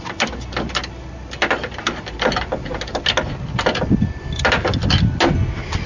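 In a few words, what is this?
ratchet wrench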